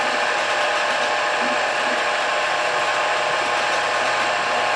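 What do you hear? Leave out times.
Steady machine-like whir with a faint constant hum.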